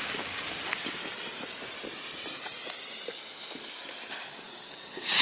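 A Funke Kometenschauer 20-gram skyrocket's lit fuse hisses and sputters for about five seconds, with scattered small crackles, then the rocket launches with a loud rushing whoosh that cuts off suddenly.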